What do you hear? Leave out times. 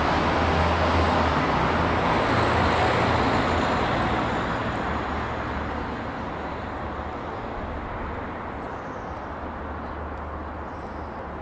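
Road traffic.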